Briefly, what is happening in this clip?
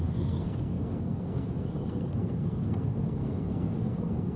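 Steady low rumble of a moving car heard from inside the cabin.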